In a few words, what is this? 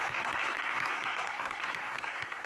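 applause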